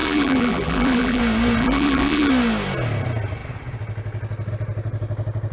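2015 Yamaha YZF-R3's 321 cc parallel-twin engine revved while standing: several throttle blips rise and fall in pitch, then it drops back to a steady idle about three and a half seconds in.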